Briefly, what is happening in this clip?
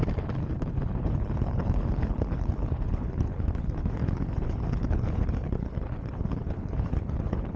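Wind buffeting the microphone of a motorcycle-mounted camera while the motorcycle rides along, with its engine and road noise underneath. The sound is a loud, steady rush.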